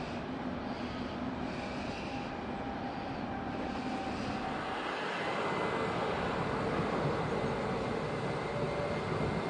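Stadler FLIRT 3 electric multiple units running slowly out of the yard: wheel and rail noise under a faint steady electric whine. The sound grows louder over the second half as the train comes closer.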